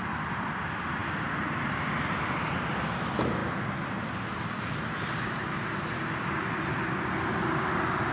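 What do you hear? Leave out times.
Steady motorway traffic noise, a continuous wash of passing cars and vans.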